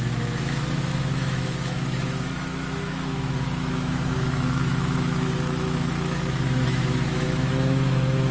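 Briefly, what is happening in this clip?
Lawn mower engine running steadily at a constant speed.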